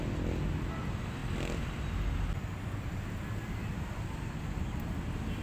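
Steady low outdoor rumble, with one short sharp click about one and a half seconds in.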